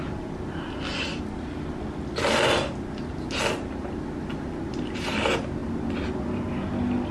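A person slurping long noodles from a bowl of spicy noodle soup, in about four short, noisy slurps, the loudest about two and a half seconds in.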